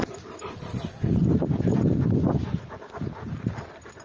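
A Kangal dog nosing the phone: a knock right at the start, then about a second and a half of rough, low breathing and fur rubbing close against the microphone, fading near the end.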